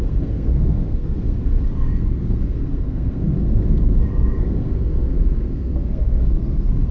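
Car driving steadily along a paved road: a continuous low rumble of tyres and engine.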